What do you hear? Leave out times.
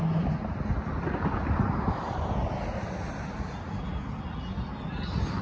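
Road traffic: cars and pickup trucks driving over a railroad crossing, a steady tyre and engine noise that swells and fades as each one passes, with wind on the microphone.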